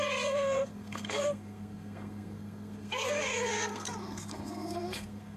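Tabby-and-white cat meowing: a meow of about a second, a short one, then a longer wavering meow that sinks in pitch near its end, over a faint steady hum.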